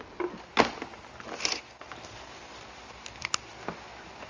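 Knocks and clicks from handling a Panasonic induction pressure rice cooker as it is set to cook. The loudest knock comes at the start and another about half a second in, followed by lighter clicks.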